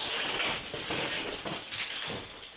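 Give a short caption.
Large overhead workshop door being pulled down shut.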